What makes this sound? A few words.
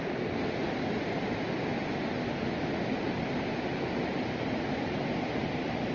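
river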